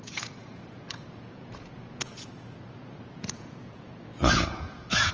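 Small plastic toy car being folded into a robot by hand: scattered light clicks and snaps of its parts, then two louder, longer rustling bursts near the end.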